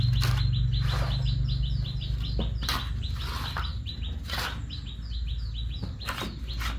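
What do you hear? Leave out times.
Scattered clicks and knocks from handling things, over a low steady hum.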